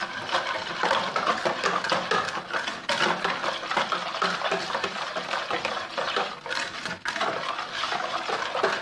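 Metal wire whisk stirring a thin, syrupy liquid in a plastic bowl: a continuous run of quick, irregular clicks and scrapes as the wires knock and drag against the bowl.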